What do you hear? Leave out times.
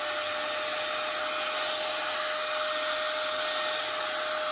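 Hitachi G10ML 100-volt angle grinder running free with no disc fitted.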